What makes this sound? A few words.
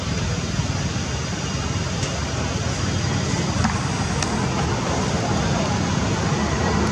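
ambience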